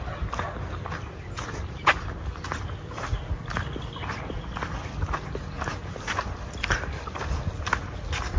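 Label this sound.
footsteps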